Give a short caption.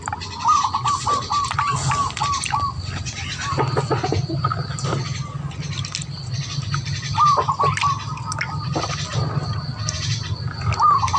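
A hand swishing and stirring water in a plastic basin as red lime paste is dissolved, with small splashes and sloshing throughout.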